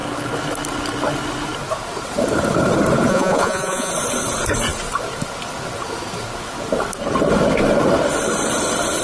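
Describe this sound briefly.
Scuba diver breathing through a regulator underwater.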